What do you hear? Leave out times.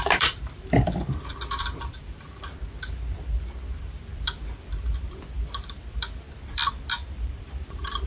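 Close handling noise: rustling and scraping of a cloth drawstring bag and packaging, with scattered clicks and light knocks as a metal guitar effects pedal is taken out and turned over in the hands.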